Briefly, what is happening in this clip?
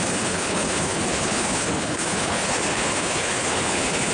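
Heavy rain falling steadily, a constant rushing hiss, with a few sharp clicks.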